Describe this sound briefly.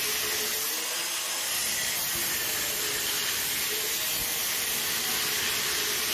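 Angle grinder spinning up and cutting metal: a steady whine over a loud grinding hiss.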